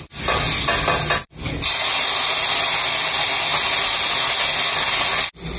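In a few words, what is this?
frying pan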